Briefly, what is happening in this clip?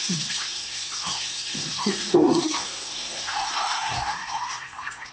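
Kitchen tap running into the sink as strawberries are rinsed.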